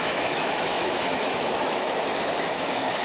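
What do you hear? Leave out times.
Passenger coaches rolling past on the rails, wheels clicking over the rail joints with a faint high squeal.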